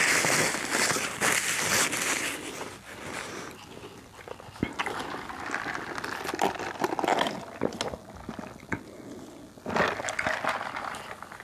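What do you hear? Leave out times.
Close-miked eating sounds: a person biting and chewing fast food.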